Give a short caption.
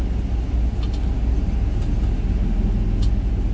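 Intercity bus running at cruising speed, heard from inside the cabin: a steady low rumble of engine and road noise.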